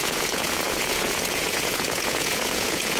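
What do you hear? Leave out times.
Steady rain falling on a surface: an even hiss of many drops that does not let up.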